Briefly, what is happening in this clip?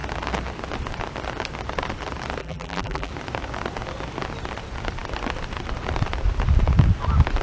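Rain falling: a steady hiss dotted with many small raindrop ticks.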